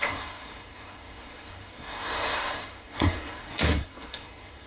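A door being handled indoors: a soft hiss, then two sharp knocks a little over half a second apart.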